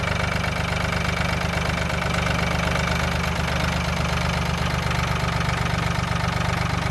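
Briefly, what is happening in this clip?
Ford farm tractor's engine running steadily while it drives a post-hole auger.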